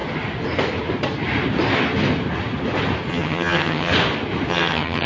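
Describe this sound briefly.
Passenger train's wheels clattering over the rail joints of a steel truss bridge, heard from an open coach door.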